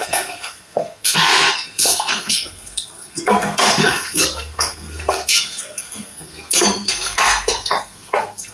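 Close-miked wet mouth sounds of eating black soup and starch by hand: irregular lip smacks, finger-licking and chewing, with a loud wet smack about a second in.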